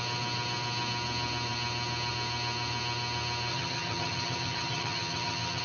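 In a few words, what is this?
electrical hum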